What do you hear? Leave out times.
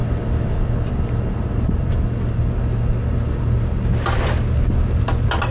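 Articulated lorry's diesel engine running with a steady low drone while driving.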